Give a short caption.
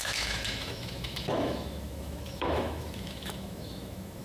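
Wooden bed rail and hand tools being handled on a workbench: a quick rattle of clicks.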